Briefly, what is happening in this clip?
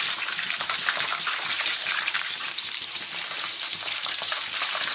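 Batter-coated soya chunks deep-frying in a kadai of hot oil: a steady, dense crackling sizzle.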